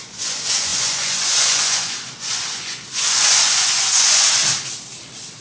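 Ribbon rustling as it is unwound and handled, in two long swells of rustling, the second one louder, dying away near the end.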